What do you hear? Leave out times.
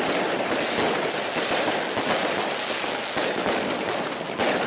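New Year's Eve fireworks and firecrackers going off densely and without a break: a continuous mass of rapid crackles and bangs.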